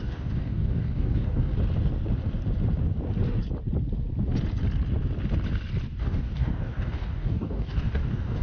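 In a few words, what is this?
mountain bike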